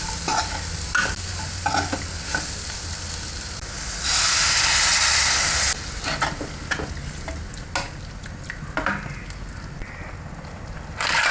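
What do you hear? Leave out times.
Onion and tomato masala sizzling in a frying pan while a metal spoon stirs it, with many short clicks and scrapes of the spoon against the pan.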